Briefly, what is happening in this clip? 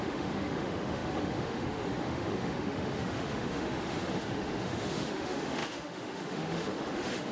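Steady loud rush of a mountain stream.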